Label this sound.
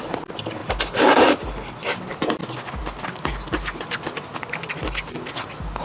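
noodle slurping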